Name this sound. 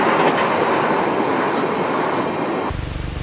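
freight train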